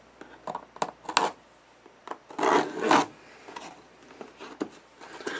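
A cardboard retail box for a sustain pedal being opened: a few short knocks and scrapes, then a longer rubbing scrape about two and a half seconds in as cardboard slides against cardboard.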